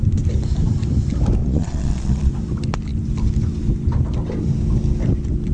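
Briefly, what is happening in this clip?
Wind buffeting the microphone on an open boat, a steady low rumble under a constant low hum, with scattered light clicks.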